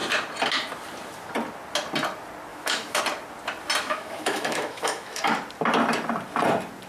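Irregular clicks and knocks, two or three a second, of a brake master cylinder and its plastic fluid reservoir being handled and worked into place in the engine bay. Metal and plastic parts bump together, with the sharpest knocks near the start and about two-thirds of the way through.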